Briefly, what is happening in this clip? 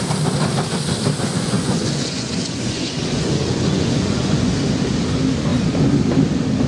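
Steam locomotive No. 620 working toward and past, its exhaust beating in a steady rhythm and growing louder as it nears.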